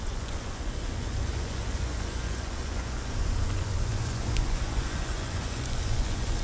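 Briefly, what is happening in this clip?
Storm wind buffeting the phone's microphone, an uneven low rumble over a steady hiss.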